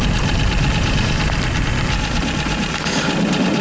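Small outboard motor running steadily, pushing an aluminum fishing boat across the lake; its sound drops off somewhat in the last second or so.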